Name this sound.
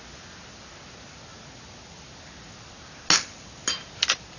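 rifle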